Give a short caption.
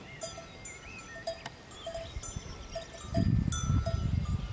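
A small cowbell on a grazing cow clinks and rings irregularly as the cattle crop grass, with many short light clicks.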